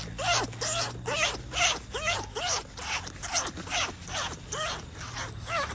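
Rat-calling squeals aimed at luring greater bandicoot rats: a steady run of squeaky calls, about two and a half a second, each one rising and then falling in pitch.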